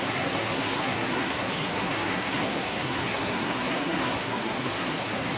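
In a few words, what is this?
background noise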